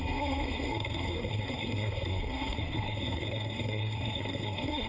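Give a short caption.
ATV engine running under throttle across sand.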